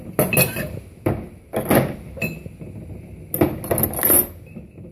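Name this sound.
cutlery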